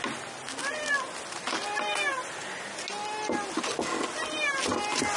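A cat meowing over and over: about half a dozen short calls that rise and fall in pitch. Several sharp knocks or taps fall between them.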